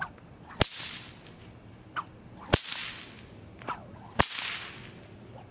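Whip fitted with a thin Dyneema-fibre popper cracking three times, about two seconds apart. Each sharp crack comes just after a short swish of the whip through the air and is followed by a brief hiss.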